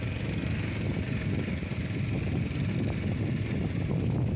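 Motorcycle running steadily while being ridden, with wind rushing over the microphone.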